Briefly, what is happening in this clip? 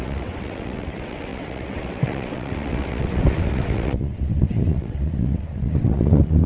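Sea waves breaking and washing up the shore, with wind buffeting the microphone in gusts.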